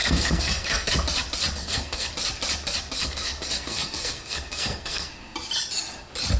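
Wire whisk stirring barbecue sauce and grape jelly in a glass Pyrex mixing bowl, its wires scraping the glass in quick, even strokes. A dull knock comes near the end.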